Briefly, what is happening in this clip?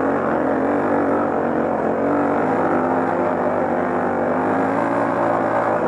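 Dirt bike engine running as the bike rides along a rocky single-track trail, heard from a helmet-mounted camera; the engine's pitch shifts up and down with the throttle.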